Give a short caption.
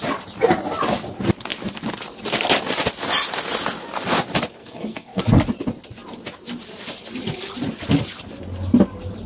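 Kitchen handling sounds: a metal spoon clinking and scraping in a frying pan as a rice and tomato filling is mixed, with scattered knocks of dishes.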